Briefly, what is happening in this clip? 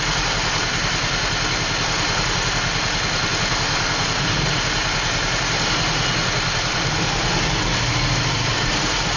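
Motorcycle engine idling at a stop, a steady low running sound with even firing pulses.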